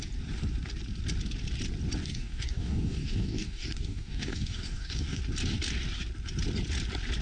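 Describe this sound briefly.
Mountain bike rattling down a rough dirt-and-rock trail, heard from a camera mounted on the bike: a constant low rumble with rapid, irregular clicks and knocks as the tyres, chain and frame take the bumps.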